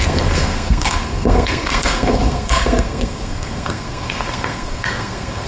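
Scattered light clicks and taps of small sculpting tools and clay being handled on a work table, the clearest few in the first three seconds and fainter ones after.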